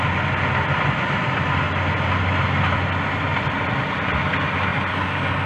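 Corn harvester's engine running steadily, a constant low drone with an even mechanical rush over it.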